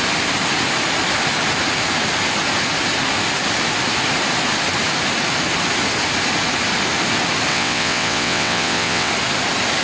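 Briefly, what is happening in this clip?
Floodwater rushing and heavy rain falling: an even, unchanging noise with no breaks or separate impacts.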